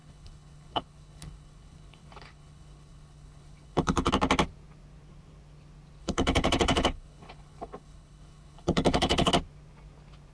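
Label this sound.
impacts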